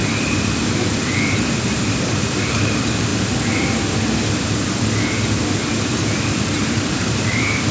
SBG, Carrer de Lievant - Noche
Ambiente nocturno en el campo detrás de la fábrica. Ráfagas de viento agitan las ramas, un coro de ranas acompaña a las cigarras y grillos. Sonidos distantes del tráfico, ladridos, ganado y algún ave nocturna.
St Bartomeu del Grau, Spain, 29 July 2011